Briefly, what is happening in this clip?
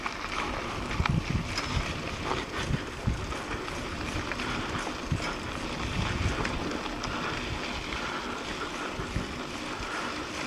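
Bicycle riding on a dirt road: wind rumbling on the microphone over the rattle of the bike on the rough surface.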